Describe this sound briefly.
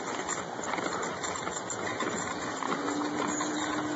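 Two dogs eating dry kibble from their bowls: faint, scattered crunching of the food and small clicks of it against the bowls.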